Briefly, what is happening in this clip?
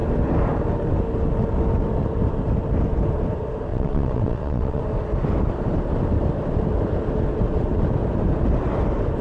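Yamaha XMAX 300 scooter's single-cylinder engine running at a steady cruise, its hum under a heavy rush of riding wind on the microphone.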